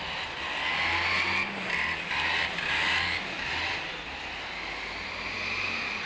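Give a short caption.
City street traffic heard from a moving bike.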